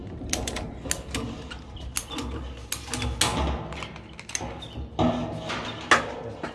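Grey PVC water pipes and elbow fittings knocking, clicking and scraping as they are handled and pushed together, a string of short sharp knocks with one of the loudest about five and a half seconds in.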